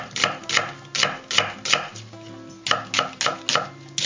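Chef's knife slicing an onion into thick strips on a wooden cutting board: a steady run of sharp knife strikes on the board, about three a second, with a short pause about two seconds in.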